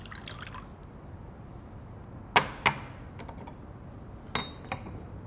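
Amber liquor poured from a crystal decanter into a glass tumbler, with faint clinks early on, two sharp knocks of glass on glass about two and a half seconds in, and a ringing clink of crystal about four and a half seconds in.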